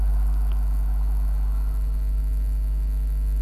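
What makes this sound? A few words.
mains hum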